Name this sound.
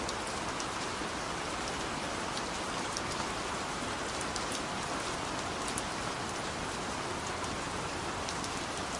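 rain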